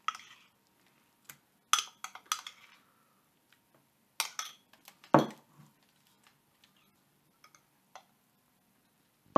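Scattered clinks and knocks of a stainless steel bowl and a ceramic bowl being handled as masala paste is spooned onto sardines, some knocks followed by a brief ring from the steel bowl. The loudest knocks come about five seconds in and near the end.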